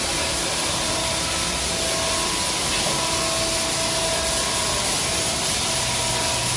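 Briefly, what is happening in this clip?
Hydraulic-drive friction rollover car wash machine running over a car: a steady hiss of water spray with a machinery hum and a faint steady whine.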